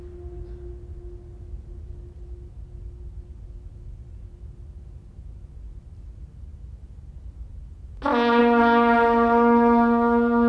rijeka, d404, tunel, trumpet, reverberation